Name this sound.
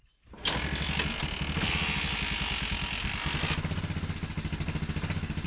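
ATV engine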